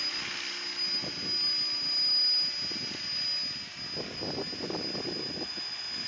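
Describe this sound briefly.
Mikado Logo 600 electric RC helicopter in flight: a steady high-pitched whine from its motor and drive gears over the swish of the rotor blades. The sound swells several times as it passes close and drops as it flies out low and far off.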